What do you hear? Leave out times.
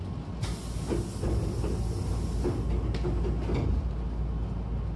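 Hankyu commuter train car standing at a platform with a steady low hum.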